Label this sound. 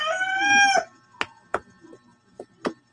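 rooster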